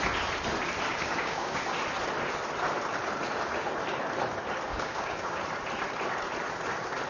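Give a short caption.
Audience applauding.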